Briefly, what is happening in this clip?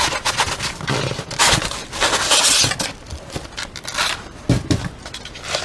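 Paper and cardboard packaging rustling and crinkling as it is handled in a cardboard box.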